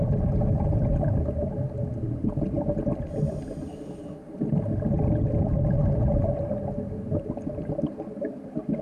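Scuba diver breathing through a regulator underwater: long bubbling exhalations, each followed by a short hissing inhalation, about three and a half seconds in and again near the end, with a faint steady hum underneath.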